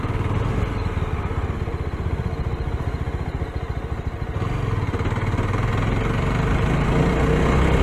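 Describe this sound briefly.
Yezdi Scrambler's single-cylinder engine running as the motorcycle is ridden along a dirt track.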